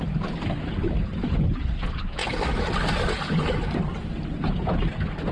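Wind buffeting the microphone in a steady low rumble, with water slapping irregularly against the boat's hull.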